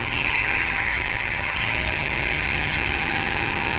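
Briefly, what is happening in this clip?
Onboard sound of a go-kart driving at speed around an indoor track: the kart running steadily, with low wind buffeting on the camera microphone.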